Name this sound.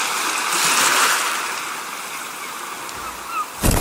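water birds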